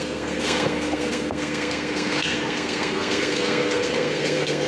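Milking parlour machinery: the steady drone of the milking machine, with several sharp metallic clinks and knocks from the cluster and steel fittings, one ringing briefly.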